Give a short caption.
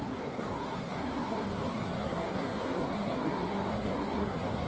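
Ocean surf breaking and washing onto the beach in a continuous, even wash.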